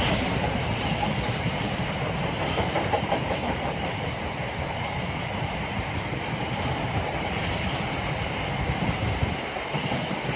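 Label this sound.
freight train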